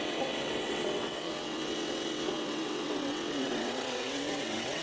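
Small engine of a homemade go-kart running as it drives past, holding a steady note at first, then rising and falling in pitch through the second half as the throttle changes.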